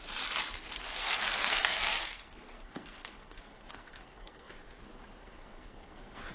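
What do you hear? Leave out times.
Workshop handling noises.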